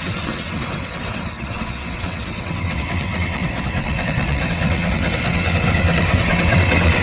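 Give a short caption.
Perry-built narrow-gauge steam locomotive hauling a carriage past.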